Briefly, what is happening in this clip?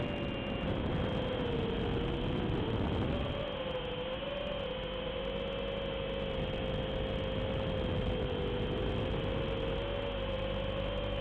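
Racing quadcopter's brushless 2204 2300kv motors spinning Dalprop 5040 three-blade props, a steady buzzing drone whose pitch wavers up and down with throttle.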